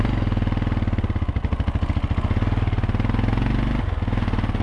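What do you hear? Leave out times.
Honda NX650 Dominator's single-cylinder engine running under way on a gravel track.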